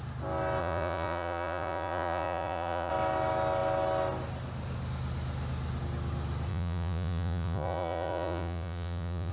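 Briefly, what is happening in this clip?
CSX freight diesel locomotive approaching, its engine rumble growing steadily louder as its multi-note air horn sounds two long blasts, a short one and a final long one: the standard grade-crossing warning signal.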